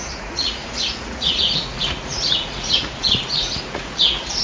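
A songbird calling in a steady run of short, high, slightly falling chirps, about two to three a second, over the even hiss of light rain on the garden foliage.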